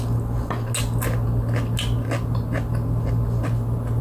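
Close-up eating sounds of crisp, well-fried chicken eaten by hand: irregular sharp crackles and wet smacks from biting and chewing, the loudest about one and two seconds in. A steady low hum runs underneath.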